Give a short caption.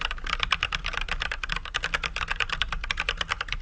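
Continuous typing on an Archon AK87 mechanical keyboard fitted with Everglide Red 67g linear switches (with switch films, unlubed) and white PBT keycaps: a dense, steady stream of keystroke clicks.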